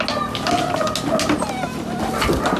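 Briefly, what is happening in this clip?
Puppies playing rough together, with scattered small barks and yips over the scuffling and clicking of their paws and mouths. Birds call faintly in the background.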